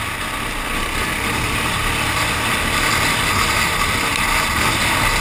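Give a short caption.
ATV engine running steadily at trail-riding speed, with a rushing haze of wind and tyre noise over a low rumble.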